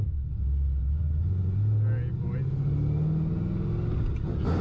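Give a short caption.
Car engine running hard as the car slides through turns.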